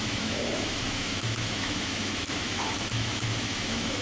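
A handful of faint, sharp clicks from a computer mouse and keyboard, spaced irregularly, over a low steady room hum.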